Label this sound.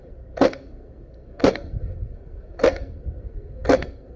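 airsoft gun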